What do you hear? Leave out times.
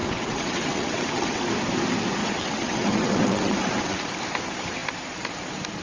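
Water running over rocks in a garden stream: a steady rushing.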